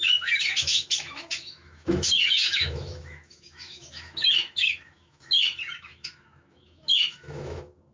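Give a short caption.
A flock of budgerigars chirping and chattering in quick, short high calls.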